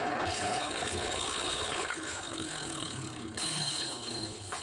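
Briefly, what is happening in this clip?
Hollow-chisel mortiser running, its square chisel plunging into a wooden table leg to cut mortises.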